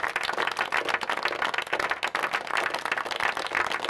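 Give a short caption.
A large crowd clapping, dense and steady throughout with no let-up.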